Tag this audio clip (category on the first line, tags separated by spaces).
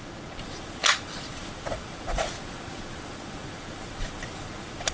Sound effects > Objects / House appliances
Antique Analog Film Camera 35mm